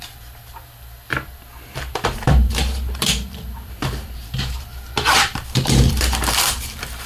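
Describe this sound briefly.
A sealed trading-card box and its packs being opened by hand: plastic wrap crinkling and tearing, with scattered taps and knocks of cardboard.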